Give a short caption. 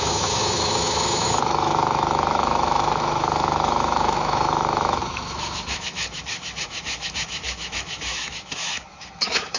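A small electric disc sander runs with a wooden clothespin half held against its sanding disc.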